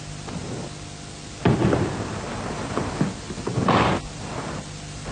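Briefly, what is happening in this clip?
About half a dozen heavy thuds on a wooden gym floor.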